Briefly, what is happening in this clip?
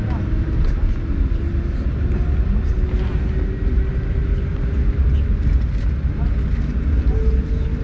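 Interior running noise of an ES2G Lastochka electric train under way: a steady low rumble from the wheels and the carriage.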